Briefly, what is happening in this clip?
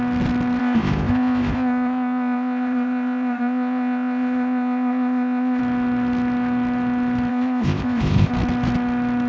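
Steady buzzing hum with many overtones on the analog FPV video feed's audio.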